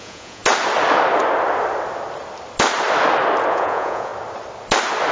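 Beretta Model 81 pistol in 7.65 mm (.32 Auto) firing three single shots about two seconds apart. Each shot is followed by a long echo that fades out.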